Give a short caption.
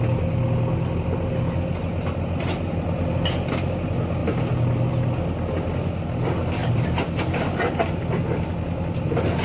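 JCB 3DX backhoe loader's diesel engine running steadily under load while digging, with scattered knocks and clatter from the bucket working broken rock and soil.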